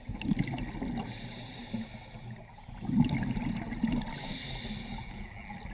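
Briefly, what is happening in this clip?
Underwater breathing through a scuba regulator: a hissing inhale.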